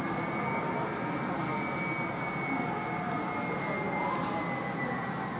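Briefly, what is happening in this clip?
Jet engines of a taxiing United Boeing 767, heard muffled from inside the terminal: a steady rumble with a thin whine that slowly drops in pitch.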